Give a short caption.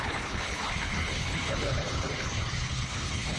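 Steady high-pitched chirring of an insect chorus.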